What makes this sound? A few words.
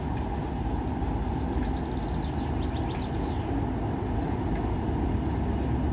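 diesel locomotive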